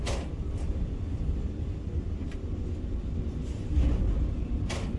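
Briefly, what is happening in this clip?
Ship-to-shore container crane's trolley and hoist drives running, heard from the operator's cab as a steady low rumble while the empty spreader travels and lowers, with a few sharp clicks and knocks now and then.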